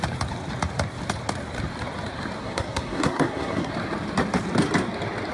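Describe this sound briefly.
Ride-on miniature steam locomotive, a Pacific, pulling a train of riding cars along the track.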